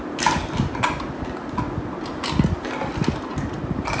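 Small plastic toys clicking and knocking as they are picked up and handled, a few separate sharp clicks spread through the few seconds, over a faint steady hum.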